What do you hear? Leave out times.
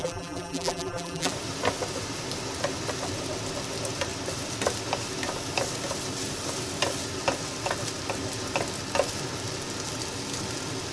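Wooden spatula scraping and tapping a nonstick wok as scrambled egg is stir-fried, in many sharp clicks over a steady low hum.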